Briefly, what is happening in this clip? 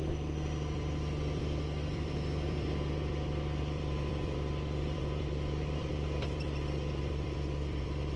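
Heavy snowplow truck's diesel engine running at a steady speed while driving, a constant low drone.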